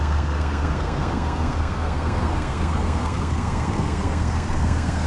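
Steady outdoor background noise: an even rush with a constant low hum beneath it, with no distinct events.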